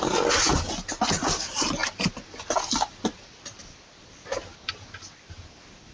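Hands handling computer parts and cables: a run of close clicks and rustles for about three seconds, then a few scattered faint clicks.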